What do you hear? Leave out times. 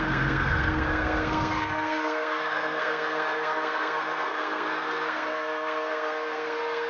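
Handheld immersion blender running steadily, its motor giving a constant whine as it blends a thick liquid mix in a cup.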